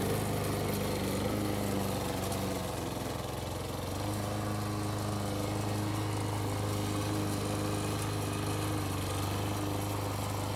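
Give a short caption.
A homemade remote-controlled lawn mower's small petrol engine runs steadily as it drives and cuts grass.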